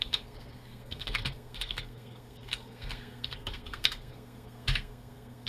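Typing on a computer keyboard: irregular runs of light key clicks with short pauses between them.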